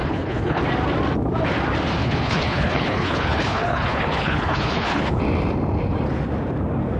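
Loud, continuous rumbling and rattling noise of an earthquake shaking a building, picked up by a camcorder microphone.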